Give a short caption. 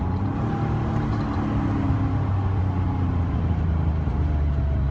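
Car engine running while the car drives along, over steady road noise.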